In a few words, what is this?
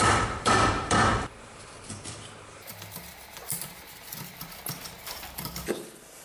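chisel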